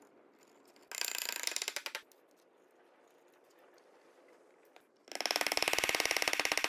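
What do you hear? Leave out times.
A mallet driving wooden draw-bore pegs into a breadboard end: three bursts of very rapid, sharp blows.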